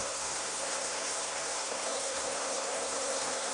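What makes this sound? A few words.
hose spray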